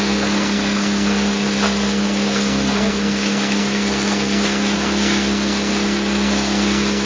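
Sailboat's engine running at a steady speed while motoring, a constant drone with a strong even hum, over a faint hiss of water along the hull.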